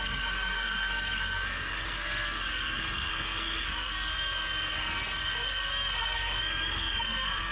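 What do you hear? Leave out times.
A motor whining steadily at a high pitch that wavers slightly, over a low hum.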